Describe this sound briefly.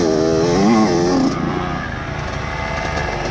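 Dirt bike engine revving hard under load, its pitch climbing several times and dropping back between as the throttle is worked, over rough wind and track noise.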